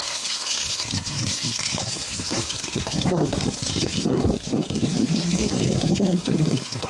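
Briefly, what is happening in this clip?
Small onions frying in hot oil in a large metal pan, a steady sizzle.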